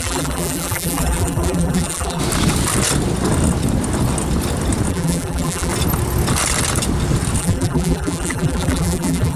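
Steady wind rush on the microphone of a camera riding along on a bicycle, with the low rumble of travel over a concrete path. Brief hissy gusts come about 2.5 and 6.5 seconds in.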